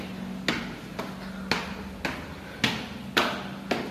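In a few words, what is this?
footsteps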